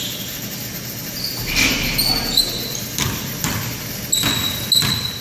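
Basketball bouncing on a hardwood gym floor and short high sneaker squeaks as players run the court, echoing in a large gym. The bounces and squeaks come mostly in the second half.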